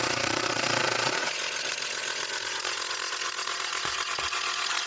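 Cordless drill running steadily under load as it drives a long screw into a wooden rail.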